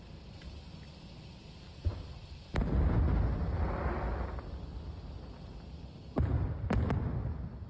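Aerial fireworks exploding: a loud bang about two and a half seconds in, trailing off over about two seconds, then three sharp bangs in quick succession near the end.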